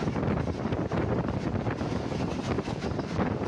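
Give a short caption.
Loud, steady rush of wind buffeting the microphone over the running noise of a passenger express train travelling at speed.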